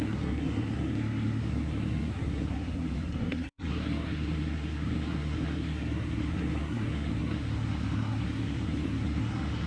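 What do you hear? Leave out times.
Kawasaki KZ750 motorcycle engine running at a steady cruising speed, its note holding an even pitch throughout.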